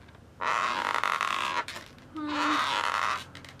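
Marker pen rubbing across the skin of an inflated latex balloon as small circles are drawn: two long scrapes of about a second each, with a short gap between them.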